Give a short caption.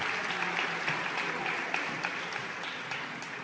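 Theatre audience applauding, the clapping thinning and fading.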